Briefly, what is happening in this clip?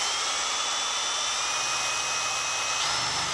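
Cordless drill spinning a mixer rod through polyester resin thickened with talc in a plastic tub.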